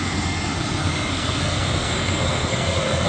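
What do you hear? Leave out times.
A John Deere tractor's engine running steadily, a constant low drone with a thin high whine over it.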